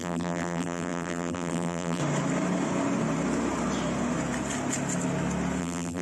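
A motor vehicle's engine running, its low rumble coming in abruptly about half a second in and easing off near the end. Underneath it, faint crunching of a cat chewing dry kibble.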